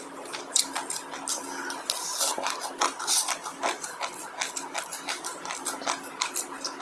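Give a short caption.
Close-up chewing of sesame seeds and passionfruit.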